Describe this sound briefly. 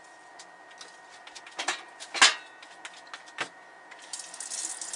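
Kitchen tap running into a sink while dishes are rinsed by hand, with sharp clinks and knocks of dishes and glassware. A few clinks come first.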